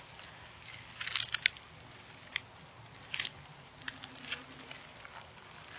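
Dry dead leaves crackling and crunching in short scattered clusters, the loudest a little over a second in, as an eastern box turtle crawls off through the leaf litter.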